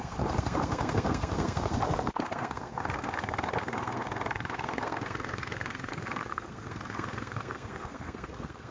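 Motorcycle engine running at steady road speed, mixed with wind rushing over the microphone.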